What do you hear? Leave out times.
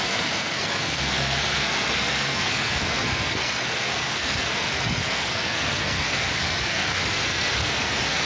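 Heavy rain falling in a steady, unbroken hiss.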